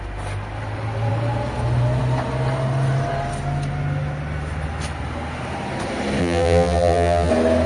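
A motor vehicle engine running steadily, then revving up with a rising pitch near the end.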